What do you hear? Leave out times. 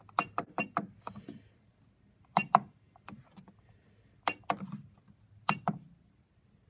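Irregular clusters of sharp clicks and taps from buttons being pressed on a laptop and on a da Vinci Jr. 3D printer's control panel, with a low rumble under some of them.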